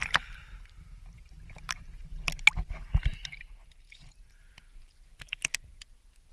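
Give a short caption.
Water sloshing and splashing close to the microphone as someone moves through a cenote pool, over a low rumble, with irregular sharp splashes and knocks.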